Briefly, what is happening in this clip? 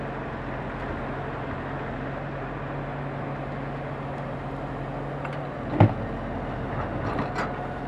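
Diesel construction machinery running steadily, with occasional clanks and knocks.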